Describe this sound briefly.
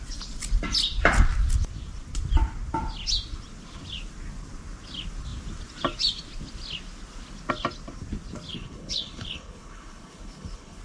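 Small birds chirping over and over in the background, with soft clicks and taps as slices of eggplant and zucchini are laid by hand into a metal pot, over a low rumble.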